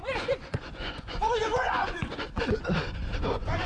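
A man laughing and panting hard while running, with other voices calling around him. Wind rumbles on the body-worn microphone throughout, under many short thuds.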